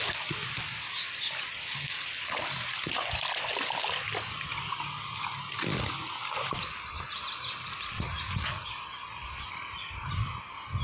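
Hand tool digging into wet paddy-field mud, with a few knocks and thumps, over rapid runs of short high chirps from small animals calling in the field.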